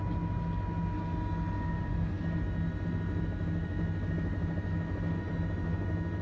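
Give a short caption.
Helicopter engine and rotor heard from inside the cabin as it lifts off and climbs.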